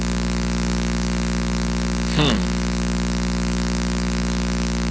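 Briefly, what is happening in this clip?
Steady electrical buzzing hum on a corded handheld microphone's signal.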